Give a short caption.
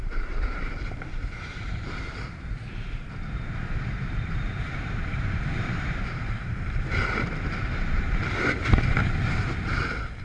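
Wind buffeting the microphone of a snowboarder's body-mounted camera while the board slides over packed snow.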